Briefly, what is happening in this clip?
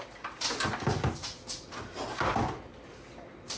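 Handheld electric mixer running steadily with a high whine, its beaters whisking a thick, creamy cottage-cheese mixture in a bowl.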